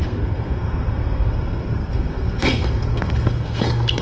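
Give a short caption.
Tennis balls struck by rackets and bouncing on the court during rallies.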